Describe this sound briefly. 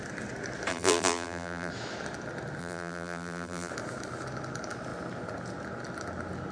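Steady hiss and hum of a dental surgical suction running.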